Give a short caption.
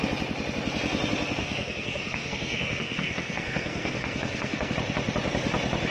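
Large mobile circular sawmill running steadily, its engine-driven toothed blade ripping through a waru log, with a high cutting hiss over the steady drone of the engine. The cutting noise thins out briefly a few times as the log is fed through.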